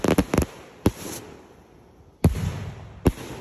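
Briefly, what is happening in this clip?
A rack of stick rockets launching.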